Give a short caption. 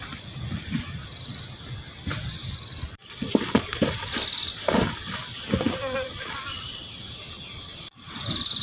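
Forest ambience.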